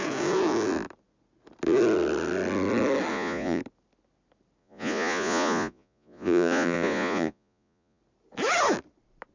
Sound effects > Objects / House appliances
The sound of a zipper lock. Recorded on Tascam Portacapture X8. Please write in the comments where you plan to use this sound. Don't forget to put five stars in the rating.
clothes, closure, buckle, bag, suitcase, fastening, whack, fastener, lock, zip, fly, clasp, zipper, crack